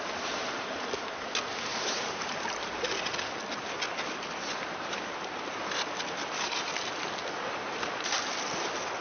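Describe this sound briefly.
Steady rush of a fast, shallow river running over rocks. A few sharp knocks cut through it.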